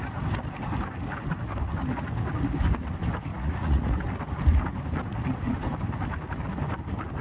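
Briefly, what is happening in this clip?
Old ICF passenger coach running at speed: a steady rumble and rattle of wheels on the rails.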